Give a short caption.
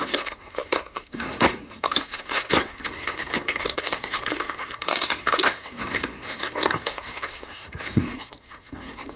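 Paperboard packaging insert being handled and pried apart by hand: irregular rustling, scraping and tearing of card, with a few sharp clicks or snaps now and then.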